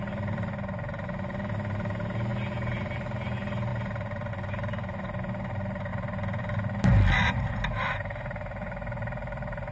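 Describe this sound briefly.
Polaris RZR side-by-side's engine running steadily, heard from inside the cab.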